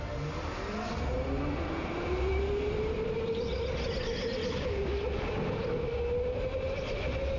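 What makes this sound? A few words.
go-kart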